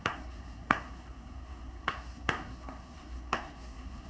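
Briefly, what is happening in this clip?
Chalk writing on a chalkboard: short taps and scratches, about eight strokes at uneven intervals, over a faint low steady hum.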